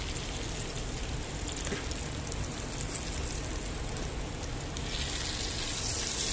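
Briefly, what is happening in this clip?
Hot oil sizzling steadily as dough piroshki deep-fry, swelling to a louder, brighter crackle a few times.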